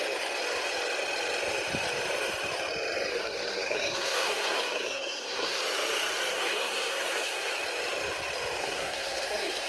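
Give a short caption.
Heng Long 1:16 RC M26 Pershing tank running over gravel: a steady mechanical whine from its drive gearboxes mixed with the rattle of its tracks.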